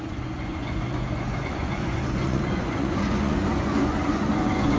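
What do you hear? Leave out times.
Two GL-class diesel-electric locomotives pass close by with their engines running, and the sound is loudest as they go past.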